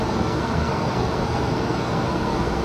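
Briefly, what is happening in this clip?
Steady fan hum of room ventilation.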